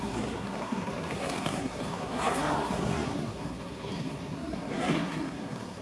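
Snowmobile engine running steadily with a low hum, under a rushing noise like wind on the microphone.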